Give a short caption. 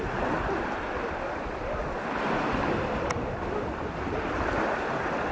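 Small waves washing onto a sandy beach.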